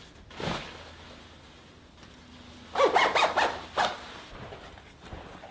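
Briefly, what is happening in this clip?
A run of household handling sounds with knocks and clicks.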